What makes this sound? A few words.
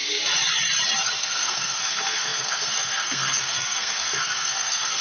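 cooking pan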